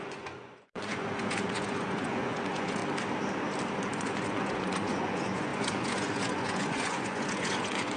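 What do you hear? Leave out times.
A steady machine hum, like a fan or motor, with light crinkling and crackling of aluminium foil as it is opened and peeled back from a cake tin.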